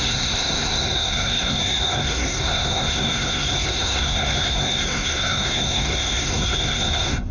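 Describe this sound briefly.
A small RC tractor's electric drive motor and gears whine steadily as the tractor works through snow, the pitch wavering with the load.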